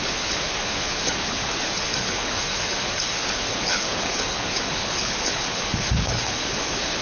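Light, irregular clicks and ticks of a grooming brush working through a Shih Tzu's long coat, over a steady hiss. A soft low thump with a sharper click comes about six seconds in.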